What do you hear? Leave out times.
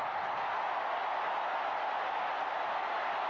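Stadium crowd noise.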